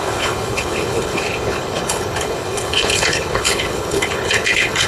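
Light handling noises of paper craft pieces and small items on a work surface: soft rustles and taps, with a quick run of sharp clicks near the end.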